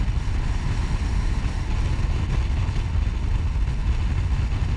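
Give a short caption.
Sport motorcycle riding along at a steady road speed, heavy wind rumble on the bike-mounted camera's microphone over the engine's steady drone.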